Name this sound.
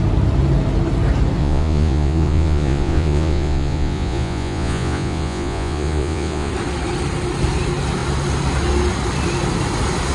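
ferry engine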